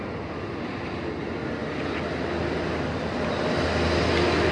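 A motor vehicle's engine and road noise approaching, growing gradually louder, with a steady hum coming clearer near the end.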